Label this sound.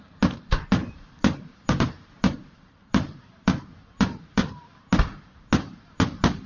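fireworks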